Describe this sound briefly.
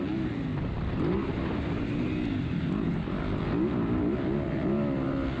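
MX2-class motocross bike engine heard from onboard, revving hard and falling back again and again as it is ridden around a dirt track.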